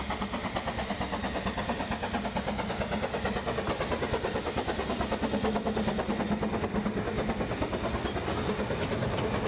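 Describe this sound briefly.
Narrow-gauge steam train passing close: wheels clattering over the rail joints and carriages rumbling, the sound falling in pitch and fading as the train draws away.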